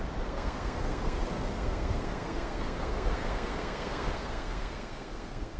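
Small waves breaking and washing up a sandy beach: a steady rush of surf that swells about three and a half seconds in.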